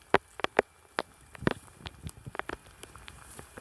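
Footsteps through dry grass and brush: irregular crackles and sharp snaps of dry stems, about a dozen in four seconds.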